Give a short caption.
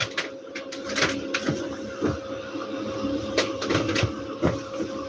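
Bedsheet and pillows rustling and being patted and tucked by hand as a bed is made, with many short knocks and scrapes, over a steady hum.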